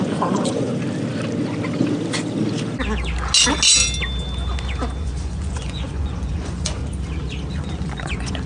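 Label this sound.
bird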